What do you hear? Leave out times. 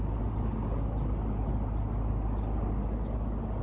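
Steady outdoor background noise with a constant low rumble, like distant road traffic, unbroken throughout.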